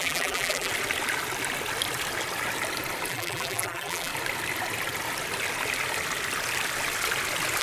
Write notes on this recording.
Bach mit viel Wasser, wahrscheinlich Schmelze, sehr sauber, keine Nebengeräusche